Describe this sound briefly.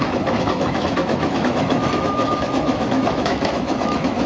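Kerr Stuart steam locomotive working hard up a grade, its exhaust beating rapidly.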